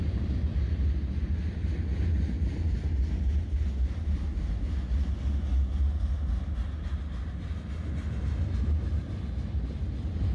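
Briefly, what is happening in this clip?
Freight train flatcars rolling past close by, steel wheels on rail making a loud, steady low rumble.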